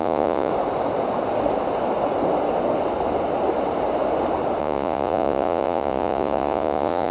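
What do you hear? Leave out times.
Steady rush of creek water pouring out of a culvert, an even noise with no breaks.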